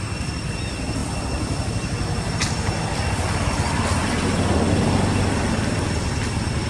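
Low rumble of a passing motor vehicle, swelling to its loudest about four and a half seconds in and then holding, over a faint steady high-pitched whine.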